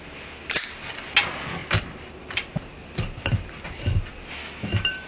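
Irregular light knocks and clinks of fresh-cut noodles being handled into a glass mixing bowl, hands and noodle bundles bumping the glass, about one or two a second.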